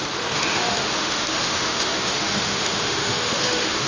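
A few faint, light clicks of a plastic toy race car being handled, its snap-together body parts pressed and fitted, over a steady background hiss.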